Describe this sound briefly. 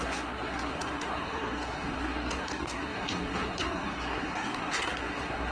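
Children chewing and biting into fried chicken and sausages, with scattered sharp clicks of forks and mouths over a steady low hum.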